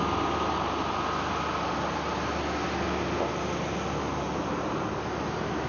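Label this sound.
background noise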